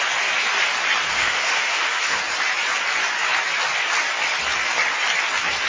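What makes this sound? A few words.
applause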